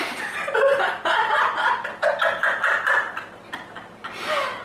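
People laughing in short, choppy bursts of giggling and snickering, fading toward the end.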